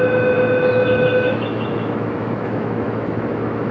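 Rail yard train noise, with a steady horn-like tone held for about the first second and a half, then the running noise alone.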